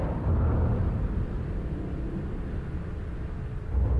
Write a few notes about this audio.
Underneath the Rhine bridge at Wesel. The sounds of cars crossing the bridge and resonating in the big metall bridge architecture. Second recording with wind protection. soundmap d - social ambiences and topographic field recordings